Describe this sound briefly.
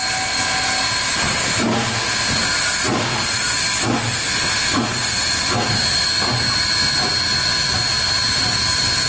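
2-8-2 Mikado steam locomotive hauling passenger coaches, with a steady hiss of escaping steam and the beat of its exhaust.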